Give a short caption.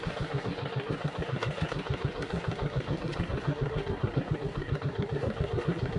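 Motorised outrigger fishing boat's engine running steadily with an even, rapid putter.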